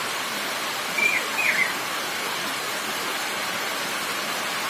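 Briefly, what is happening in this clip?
Heavy rain falling steadily, an even hiss throughout.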